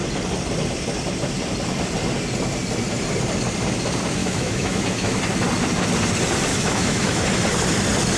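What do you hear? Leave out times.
Narrow-gauge steam locomotive approaching, its running and the rattle of its wheels on the rails growing steadily louder.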